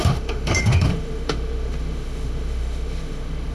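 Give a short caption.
A utensil clinking and scraping against a ceramic mixing bowl while cornbread batter is stirred.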